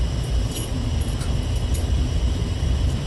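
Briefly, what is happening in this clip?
Steady low machinery rumble with a faint constant hum, and a few light clicks of small parts being handled and fitted together.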